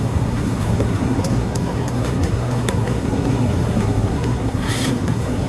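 Pen writing on paper: faint scratches and ticks, with one louder scratch about four and a half seconds in, over a steady low room hum.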